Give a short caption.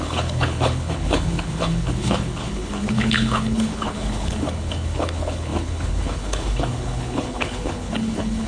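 Close-miked chewing and crunching of banana flower salad: a run of soft, crisp crunches and wet mouth sounds, with a couple of sharper crunches.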